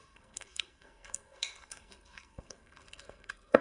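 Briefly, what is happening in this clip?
Chewing and the light clicks and clinks of plates, bowls and serving spoons as people eat by hand.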